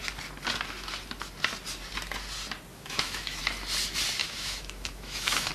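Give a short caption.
A paper envelope and a clear plastic sleeve rustling and crinkling in the hands, with many sharp crackles, as an inner envelope is handled and a greeting card slid out of it.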